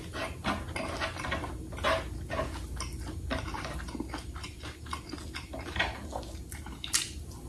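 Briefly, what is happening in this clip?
Close-miked chewing and biting as a man eats rice, corned beef and fried dried fish (tuyo) with his fingers. Many small wet clicks and smacks come at an irregular pace over a low steady hum.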